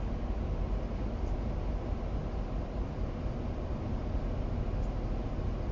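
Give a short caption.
City bus in motion, heard from inside: a steady low engine and road rumble.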